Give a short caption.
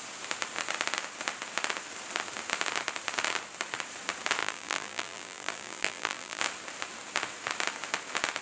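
Hand-held fountain firework (Bright Star Wizards Wand) burning, a steady hiss of spraying sparks laced with dense, rapid crackling pops.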